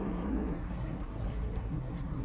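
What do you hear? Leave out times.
Onboard sound of a VW Golf 7.5 GTI TCR's engine pulling hard through the gears, the revs climbing and dropping back at a few gear changes, over steady road and tyre noise inside the cabin.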